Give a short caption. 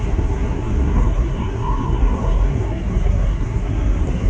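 Ex-JR 205 series electric commuter train pulling away along the platform: a steady rail rumble with several thin, steady whines at different pitches coming and going.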